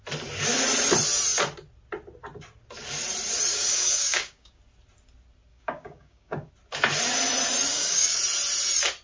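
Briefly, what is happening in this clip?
Milwaukee M18 cordless drill/driver backing out screws.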